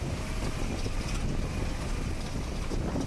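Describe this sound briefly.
Wind buffeting the microphone outdoors, a continuous uneven low rumble.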